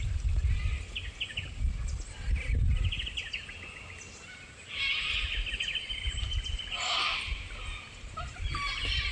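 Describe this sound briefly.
Wind buffeting the microphone in uneven gusts, with bush birds chirping and trilling in the background, including a few short whistled notes.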